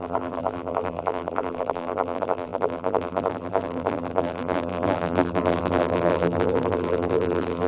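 Train hauled by the 1916 Bernina Railway electric locomotive BB 81 passing, with a steady hum and a rapid, even clicking of about three or four clicks a second. About halfway through, the clicking gives way to the louder rolling rumble of the coaches' wheels going by close at hand.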